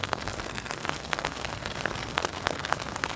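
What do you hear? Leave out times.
Steady rain, a dense hiss with many small drops ticking close by.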